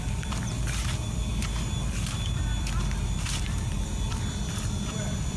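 Footsteps on an asphalt road: faint, irregular scuffs and taps over a steady low rumble.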